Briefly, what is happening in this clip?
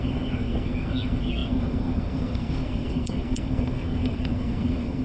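Birds chirping faintly over a steady low hum.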